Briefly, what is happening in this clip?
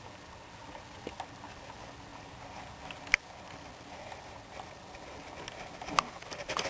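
HO scale model boxcars rolling along the track, their small metal wheels clicking sharply over rail joints, with a steady rolling noise underneath.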